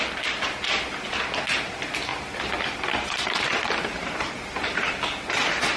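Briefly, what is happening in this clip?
A large plastic bag of chips crinkling and rustling as it is handled.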